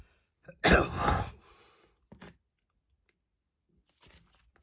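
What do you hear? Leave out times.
Handling of a paper instruction booklet: pages turned and rustled.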